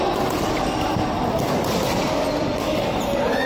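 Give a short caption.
Badminton doubles rally: sharp cracks of rackets striking the shuttlecock, several times, mixed with short squeaks of court shoes on the floor.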